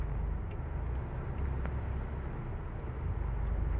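Steady low rumble of a truck's engine and tyres at motorway speed, heard from inside the cab.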